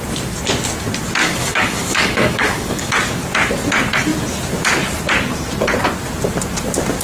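Chalk writing on a chalkboard: a quick, uneven series of sharp taps and short scratches as each letter is stroked out.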